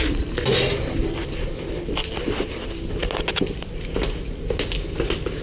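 Footsteps with scattered light clicks and knocks at irregular times, the loudest about half a second in.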